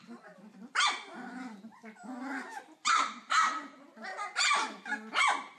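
Twenty-day-old flat-coated retriever puppies yipping and giving little high-pitched barks, about nine short sharp ones, with quieter, lower sounds between them.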